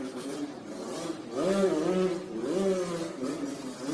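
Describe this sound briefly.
Motorcycle engine running quietly.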